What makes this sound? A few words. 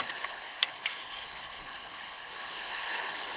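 surf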